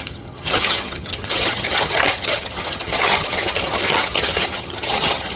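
Clear plastic bag crinkling as it is handled and pulled at, a run of irregular rustles with a few sharper crinkles.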